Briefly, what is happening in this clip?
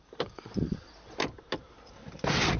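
Clicks, knocks and rattles of a Buick Century station wagon's hinged plastic cargo-floor panel and latch being opened and its fold-down rear-facing third seat being unfolded.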